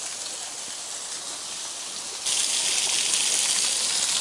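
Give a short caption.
Small forest creek waterfall splashing onto rocks.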